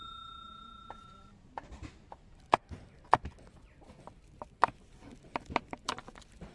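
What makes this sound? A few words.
knife chopping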